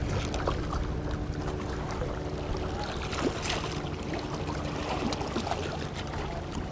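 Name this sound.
boat engine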